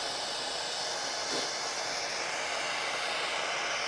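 Handheld propane torch burning with a steady hiss of gas and flame, its flame played on a lump of snow.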